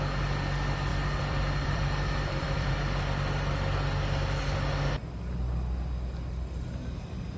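A steady mechanical rumble, like a running engine, with a faint high hum. It cuts off suddenly about four and a half seconds in and gives way to a quieter, uneven low rush.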